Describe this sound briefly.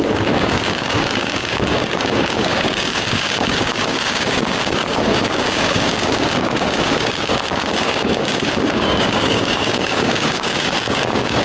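Many fireworks and firecrackers going off at once: a dense, unbroken crackle of bangs.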